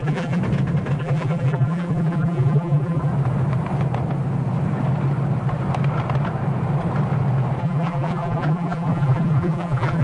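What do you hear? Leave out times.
Miniature steam locomotive hauling its riding car along the track, heard from right behind it: a loud, steady running rumble with rapid clicking throughout.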